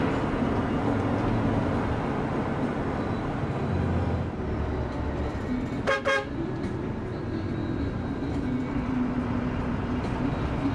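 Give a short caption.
Steady drone of a Hino AK front-engine bus's diesel engine and road noise, its pitch shifting now and then.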